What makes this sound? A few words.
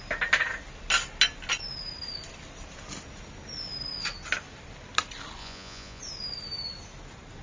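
bird and spoon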